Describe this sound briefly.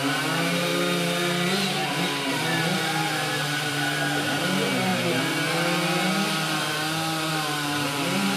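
Two Stihl chainsaws running at full throttle at the same time, cutting discs off the ends of logs; their engine pitch dips and recovers repeatedly as the chains bite through the wood.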